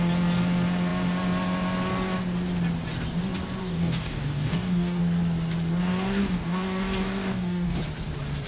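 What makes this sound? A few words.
car engine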